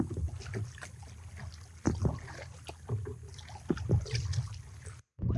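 Double-bladed kayak paddle strokes dipping and splashing in calm sea water at an irregular pace, with a brief dropout to silence near the end.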